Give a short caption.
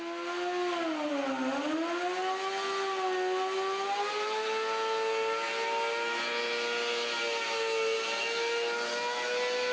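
Sport motorcycle engine revved hard during a burnout, the rear tyre spinning against the floor.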